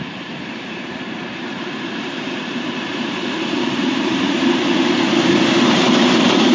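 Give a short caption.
A diesel-hauled train of Halberstädter compartment coaches rolling in alongside the platform.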